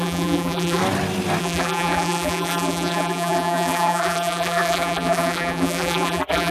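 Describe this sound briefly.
Several old car engines revving hard and falling back as battered race cars slide and spin their wheels on a muddy track.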